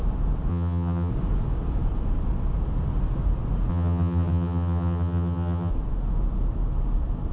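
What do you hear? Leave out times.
Interior sound of a 2007 Toyota 4Runner Sport Edition being driven.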